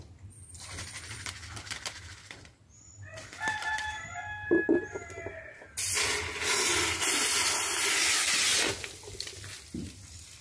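A shaken plastic Pepsi bottle is opened about five and a half seconds in: a sudden loud hiss of carbonated soda foaming and spraying out under pressure, lasting about three seconds. Before that, a rooster crows in the background.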